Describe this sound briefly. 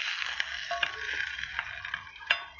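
Hot tempering of mustard seeds and red chillies sizzling in a steel pot of green leaf thambuli.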